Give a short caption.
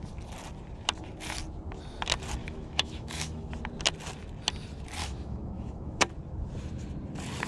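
Baitcasting reel and line being handled while a backlash is picked out: scattered sharp clicks and ticks.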